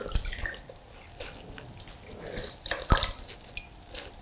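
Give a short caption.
Water dripping from soaked newspaper as it is squeezed by hand over a plastic bucket of water: irregular drips into the water, a few louder than the rest.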